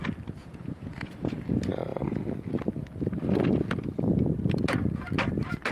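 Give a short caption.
Irregular plastic clicks, taps and rattles from a Maisto Tech Baja Beast toy-grade RC buggy being handled and turned over in the hands.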